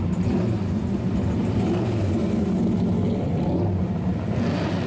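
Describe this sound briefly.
Modified V8 muscle cars driving slowly past one after another, their exhausts rumbling steadily and rising and falling with light throttle.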